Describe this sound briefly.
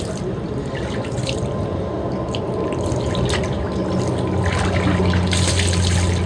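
Water splashing and trickling.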